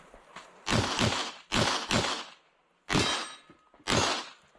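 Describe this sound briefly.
Pistol shots fired rapidly, about ten in all, in quick pairs and singles, with a few fainter knocks between the first shots and the next run.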